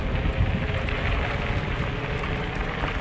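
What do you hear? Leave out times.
Wind rushing over an action camera's microphone while a mountain bike's tyres roll over a dirt-and-gravel trail, with a faint steady hum underneath.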